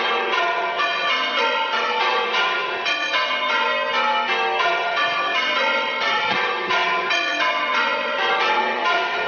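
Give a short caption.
Church tower bells rung full circle by ringers pulling ropes: a steady, loud stream of strikes, one bell after another in repeated descending runs, the notes overlapping as they ring on.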